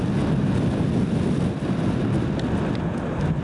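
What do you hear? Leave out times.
Class 37 diesel locomotive engine running as the locomotive moves along the line.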